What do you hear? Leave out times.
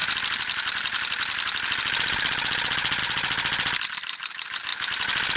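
LEGO butterfly engine running on gas: a fast clatter with hissing exhaust.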